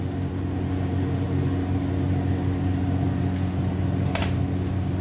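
Steady low mechanical hum, several level tones held without change, with a single sharp click about four seconds in.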